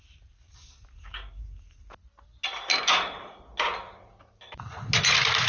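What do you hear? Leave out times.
Galvanised steel field gate swung shut.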